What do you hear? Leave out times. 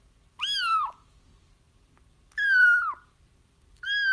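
Kittens crying.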